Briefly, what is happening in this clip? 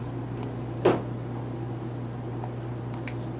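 Needle-nose pliers clicking and ticking against thin wire and the aluminum crimp cap of a glass serum vial as the wires are bent back up.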